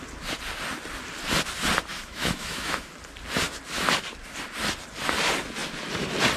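Irregular rustling and scraping close to the microphone: jacket fabric shifting and snow crunching as the wearer of a chest-mounted camera moves, over a steady hiss.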